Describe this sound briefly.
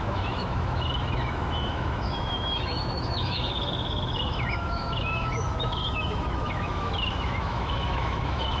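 A mockingbird singing a long run of short, high chirping phrases, over a steady low mechanical hum.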